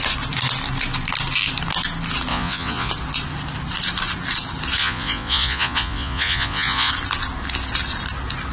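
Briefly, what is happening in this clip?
Origami paper being folded and shaped by hand.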